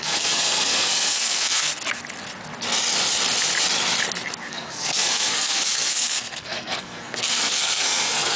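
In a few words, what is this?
hose nozzle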